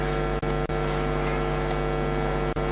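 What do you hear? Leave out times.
Steady electrical mains hum, a low buzz made of many steady tones.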